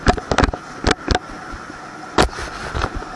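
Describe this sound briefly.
Towed inflatable tube bouncing over wave chop.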